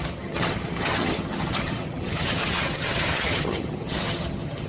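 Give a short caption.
Plastic packaging crinkling and rustling in irregular crackles as a plastic courier mailer and a clear plastic clothing bag are handled and opened by hand, over a steady low hum.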